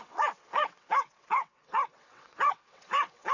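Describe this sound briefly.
Wire-haired Jack Russell terrier barking at the incoming waves.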